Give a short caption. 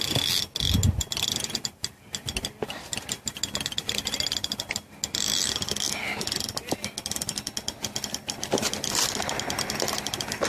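Fishing reel clicking rapidly as it is worked against a heavy fish on a bent rod, a sturgeon being fought.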